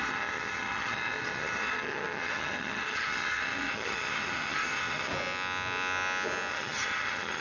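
Electric hair clipper running with a steady buzzing hum while it cuts clipper-over-comb, the blade passing over hair held up by a black comb.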